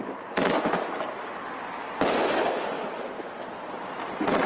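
Shots from a Red Lantern 'Energetic Palm' 16-shot 500-gram fireworks cake going off three times, about a second and a half to two seconds apart. Each sharp bang trails off slowly into the next.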